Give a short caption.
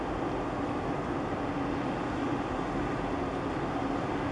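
A boat engine running steadily: an even drone with a low hum that does not change.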